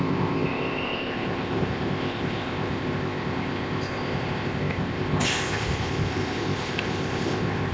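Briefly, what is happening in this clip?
Kintetsu electric train standing at the platform with a steady hum, broken by several short hisses of air.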